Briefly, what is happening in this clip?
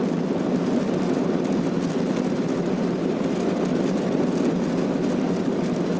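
Steady low rumble of engines and airflow heard inside the cabin of a Boeing 737-800 taxiing on a rain-soaked airport surface, holding an even level without spooling up.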